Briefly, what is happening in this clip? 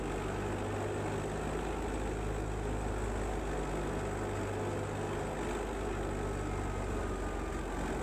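Tractor-driven wheat thresher running at speed, its drum and belt-driven pulleys loaded with wheat straw.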